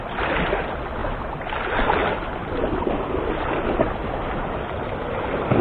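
Sea water washing and lapping against the rocks at the waterline, in soft surges every second or two, with a steady low rumble of light wind on the microphone.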